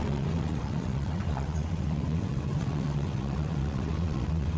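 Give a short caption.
Mitsubishi Triton 4x4 pickup engines running as the trucks pull away.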